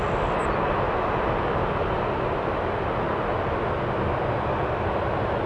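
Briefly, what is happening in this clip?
Airbus A320's twin IAE V2500 turbofan engines at takeoff thrust: a loud, steady rush of jet noise as the airliner lifts off and climbs out, slowly growing quieter as it draws away.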